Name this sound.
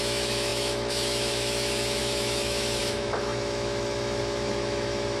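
spray gun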